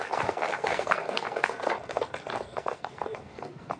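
A small crowd clapping, fading away near the end.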